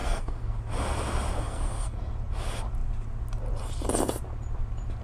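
Close-miked breaths and sniffs through the nose while eating, four in a row with short gaps between them, over a steady low hum.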